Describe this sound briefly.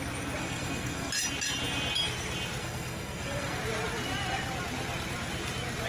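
Butcher's cleaver chopping goat meat on a wooden stump block, a few separate strikes.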